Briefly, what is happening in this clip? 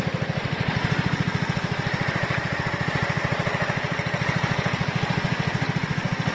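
Small outboard boat engine running steadily at speed, with water rushing along the hull.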